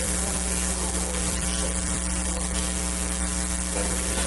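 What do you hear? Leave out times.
Steady electrical mains hum, with a faint, indistinct voice far from the microphone underneath it.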